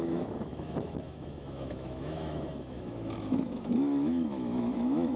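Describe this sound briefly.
A KTM 150 SX two-stroke dirt bike engine under hard throttle, its pitch rising and falling over and over as it revs out.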